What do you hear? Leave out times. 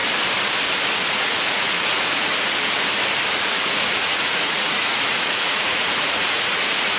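Waterfall rushing: a loud, steady hiss of falling water.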